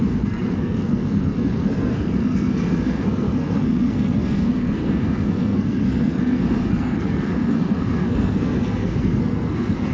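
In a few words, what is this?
freight train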